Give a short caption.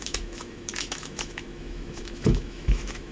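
Crinkling and rustling of a foil trading-card booster pack and plastic card sleeves being handled.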